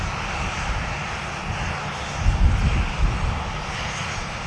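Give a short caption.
The A-10 Thunderbolt II's twin General Electric TF34 turbofan engines running.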